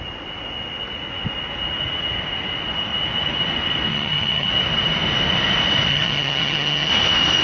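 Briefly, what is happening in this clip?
Ilyushin Il-62 freighter taking off, its four rear-mounted jet engines at takeoff power.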